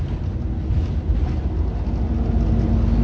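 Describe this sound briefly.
Cabin sound of a Scania N230UD OmniCity double-decker bus under way: its five-cylinder diesel and ZF automatic gearbox running, with a steady low rumble of engine and road noise.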